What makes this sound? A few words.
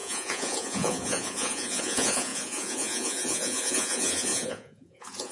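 whisk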